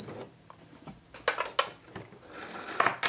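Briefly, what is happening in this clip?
Elna Lotus sewing machine finishing an automatic buttonhole.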